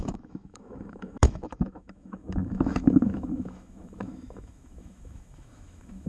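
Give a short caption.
Handling noise from a shotgun with a barrel-mounted camera as it is carried: irregular sharp knocks and clicks with stretches of rustling and rubbing.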